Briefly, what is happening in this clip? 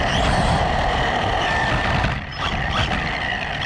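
1/16-scale brushless RC truck driving hard: the brushless motor's whine rises and falls over and over with the throttle, over a steady hiss of tyres on wet asphalt.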